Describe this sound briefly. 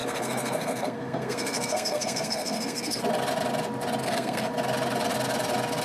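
Electric sander running against a cedar edge.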